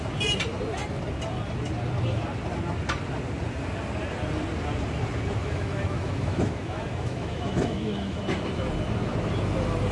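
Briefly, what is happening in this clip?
Engine rumble and road noise heard from inside a moving bus in city traffic, with two sharp knocks close together and two short hissing bursts later on.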